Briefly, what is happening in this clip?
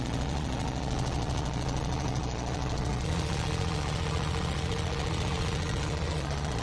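Motor of a wooden boat running steadily at speed, with water rushing and splashing along the hull.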